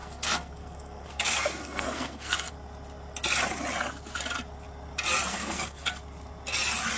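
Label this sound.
shovel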